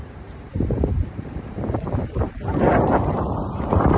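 Wind rumbling on a phone's microphone: irregular gusts from about a second in, building to a louder, steadier rush near the end.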